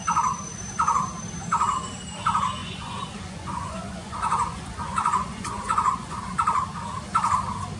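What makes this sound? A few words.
bird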